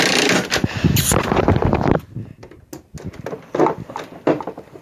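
Hands moving a plush toy inside a plastic toy dollhouse elevator close to the microphone: rustling and scraping for about two seconds, ending in a sharp plastic clack, then a few soft knocks.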